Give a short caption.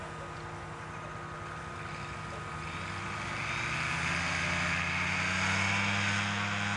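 A small propeller aircraft engine passes by.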